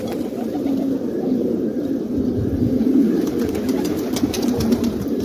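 A loft full of domestic pigeons cooing, many low calls overlapping without a break. A run of short sharp clicks comes in over the last couple of seconds.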